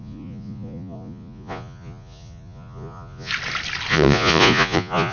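Water poured from a bucket onto a plastic carp unhooking mat, splashing loudly in a few heavy gushes from about three and a half seconds in. Before that there are only a few faint chirps.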